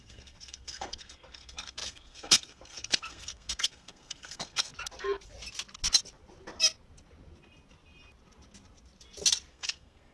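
Irregular sharp clicks, snaps and rattles of plastic parts as an optical disc drive mechanism is taken apart by hand, the loudest snaps a few seconds apart.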